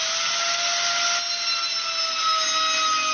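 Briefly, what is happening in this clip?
A small high-speed electric power tool spins up and runs with a steady high whine.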